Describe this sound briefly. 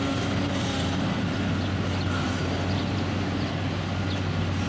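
Volvo EW160D wheeled excavator's diesel engine running steadily under load while digging.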